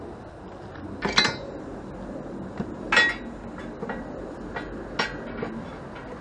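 Metal parts being handled on a welded steel go-kart frame and cluttered workbench: three sharp metallic clinks with a brief ring, at about one, three and five seconds in, with lighter taps between them.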